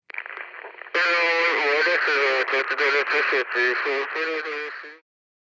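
A person's voice, with a short stretch of speech at the start, then steadier talk or singing for about four seconds that stops about a second before the end.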